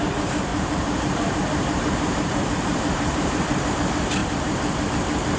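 Coaches idling together: a steady engine rumble with a constant low hum, and a faint tick about four seconds in.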